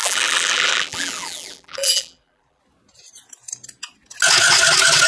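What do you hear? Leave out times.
A milling machine runs steadily while an end mill cuts down a brass flat bar held in a vise.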